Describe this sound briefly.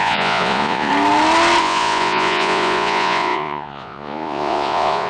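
LS1 V8 in a Nissan 240SX S13 drift car, revving up and down through a drift.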